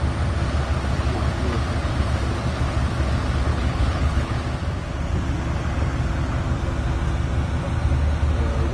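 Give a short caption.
Steady low engine-like rumble under a constant outdoor hiss.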